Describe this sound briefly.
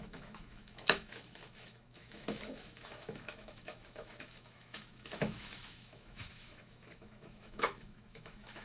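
A 2020 Donruss Elite football card box being opened and its foil packs crinkled and torn open, with scattered sharp clicks of cardboard and cards being handled.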